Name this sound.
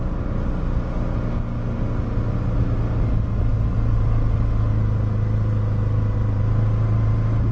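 ATV engine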